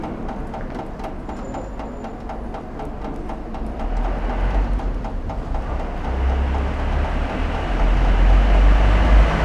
after a rain. water drips from rainwater pipe
6 November 2012, ~14:00